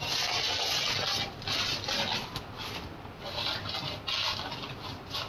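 Paper towels rustling and crinkling as hands lay them out and press them flat over the rice in a pan. The sound comes in a few short, soft spells.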